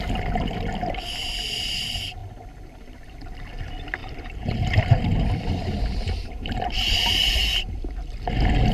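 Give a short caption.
Scuba diver breathing through a regulator underwater.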